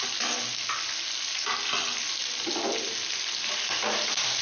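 Capsicum, onion and slit chillies sizzling in oil in a frying pan, with a wooden spatula scraping and knocking against the pan as they are stirred, about once a second. A sharp tap near the end.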